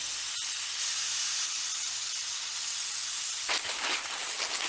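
Steady hiss of a fire hose spraying a jet of water. A little before four seconds in, it gives way to a louder, rougher noise that rises and falls.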